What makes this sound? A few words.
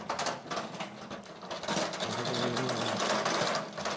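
handcart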